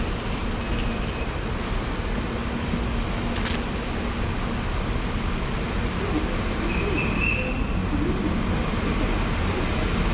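DR2800 diesel multiple unit approaching along an underground platform, its low rumble building steadily toward the end over the station's steady background hum.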